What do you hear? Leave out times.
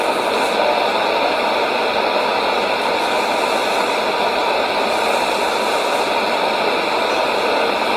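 Steady shortwave hiss and static from a Sony ICF-2001D receiver tuned to 7265 kHz in upper-sideband mode, the weak broadcast lost in the noise.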